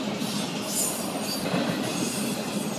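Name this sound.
freight train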